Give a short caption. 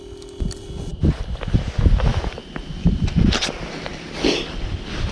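Irregular low rumbling with scattered knocks and rustles: wind and clothing rubbing on a chest-mounted camera's microphone while fish are handled and unhooked on the ice.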